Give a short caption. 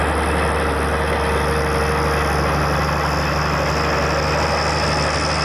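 International Harvester 956XL tractor's six-cylinder diesel engine running steadily, with the rumble of the tractor and its field roller crossing the field.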